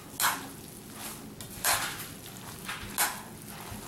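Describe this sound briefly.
Metal spoon stirring a thick batter of grated pumpkin and flour in an enamel bowl.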